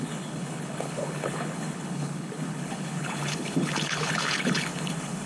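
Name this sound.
fish splash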